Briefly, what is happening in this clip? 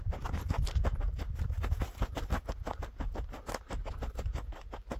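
Footsteps crunching over loose gravel and rock.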